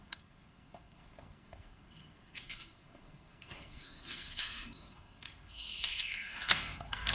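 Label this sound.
spray paint can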